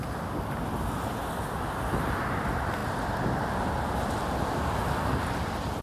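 Steady road traffic noise: an even hum of cars on a busy street.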